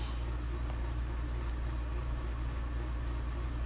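A steady low hum, with a short faint scrape right at the start and a couple of light clicks.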